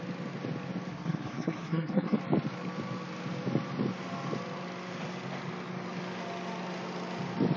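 BNSF covered hopper cars of a freight train rolling past on the rails: a steady rumble and hum with irregular sharp clicks and knocks from the wheels, most of them in the first half and one more near the end.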